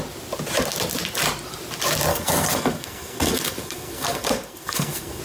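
Packing tape on a cardboard shipping box being slit open with a blade: an irregular run of scratchy cuts and clicks, with cardboard flaps rustling as they are pulled apart.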